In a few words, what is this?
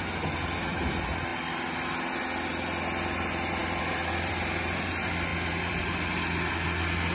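skid steer loader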